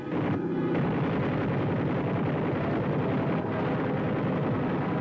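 Wartime film soundtrack of a low-level air attack: aircraft engines and explosions blend into one dense, continuous din at a steady level.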